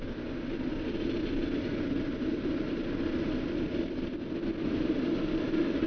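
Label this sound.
jet engine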